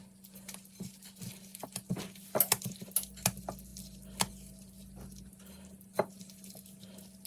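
A plastic-gloved hand pressing and turning a dough knot in a glass bowl of oily garlic-herb butter: a run of short wet squelches and clicks, thickest about two to three seconds in, with a last one about six seconds in.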